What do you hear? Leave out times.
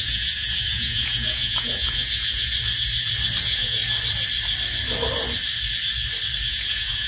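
A steady, high-pitched, rapidly pulsing buzz of insects in tropical vegetation.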